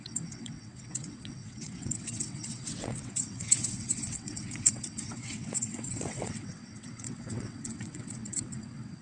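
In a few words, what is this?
dog tags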